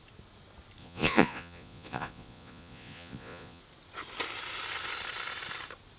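A person sucking the brain out of a cooked groundhog skull through the nostril, drawing air hard. A short squeak slides steeply down in pitch about half a second in, and then comes a long, loud hissing suck of nearly two seconds near the end.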